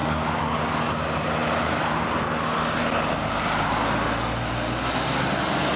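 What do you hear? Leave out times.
A diesel lorry with a trailer passing close on a highway, its engine note dropping in pitch as it goes by, over a steady rush of tyre and road noise. Two more vehicles pass later on, each with a falling pitch.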